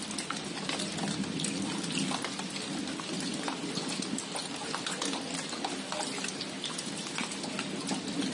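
Steady rain falling on the leaves of a small shrub, many close drops pattering and ticking separately over a low, even rush of rainfall.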